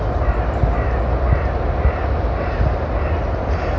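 A bird calling several times in a row, short calls about every half second, over a steady low background rumble, with a brief click near the start.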